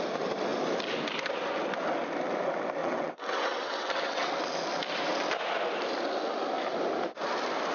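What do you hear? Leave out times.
Skateboard wheels rolling on a concrete floor as skaters push off and attempt flip tricks.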